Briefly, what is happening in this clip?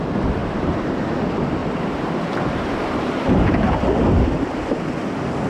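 Whitewater rapids rushing and splashing around a kayak, close to the microphone, with some wind buffeting the mic.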